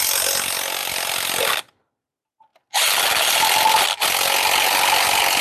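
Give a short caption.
Impact gun running bolts down into a DT12 transmission's aluminium housing.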